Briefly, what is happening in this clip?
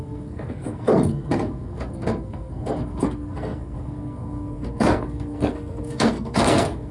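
Picture frames with clear see-through backings being handled and set down on a stack, giving a series of separate clacks and knocks.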